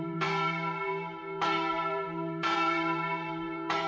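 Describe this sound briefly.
A single church bell swinging.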